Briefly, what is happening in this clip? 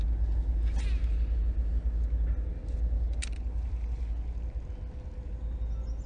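Steady low wind rumble on the camera microphone, with a few short clicks from handling the rod and reel.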